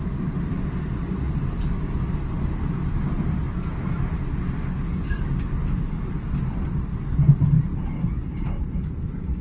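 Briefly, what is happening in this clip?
Steady running noise inside a moving electric passenger train carriage: a continuous low rumble from the wheels on the track.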